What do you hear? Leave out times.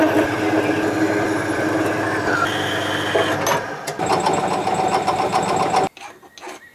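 Aluminium stock clinking and knocking as it is handled.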